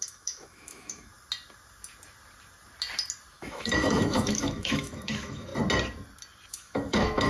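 Cumin seeds sizzling faintly in hot oil in a frying pan, with a ladle scraping and knocking against the pan from about three and a half seconds in as excess oil is scooped out.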